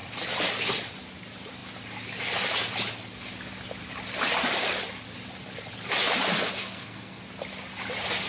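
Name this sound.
whooshing noise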